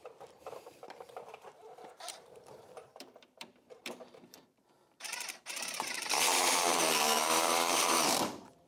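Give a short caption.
Light clicks and rattles of bolt and hardware handling.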